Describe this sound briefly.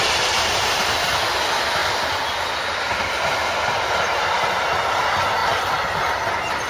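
Freight train hauled by DSB class MZ diesel locomotives passing close by: the sound grows from a distant rumble with a few low thumps to a loud, steady rolling of covered freight wagons over the rails, with rapid wheel clicking.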